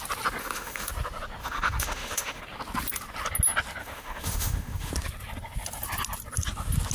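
A puppy and a larger dog play-fighting on grass: faint panting and soft scuffling, with scattered light clicks and low thumps and no barking.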